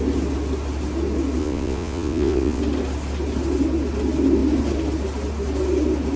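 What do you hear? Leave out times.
Racing pigeons cooing continuously in the loft, many overlapping low warbling coos, over a steady low hum.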